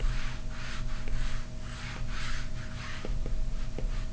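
Apple Pencil tip sketching on an iPad screen: a run of short scratchy swishes from quick strokes, with a few light taps of the tip on the glass.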